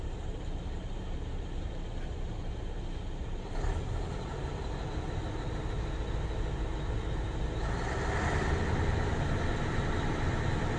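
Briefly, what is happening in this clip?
Scania 143M 450 turbocharged V8 diesel idling, heard from in front of the truck.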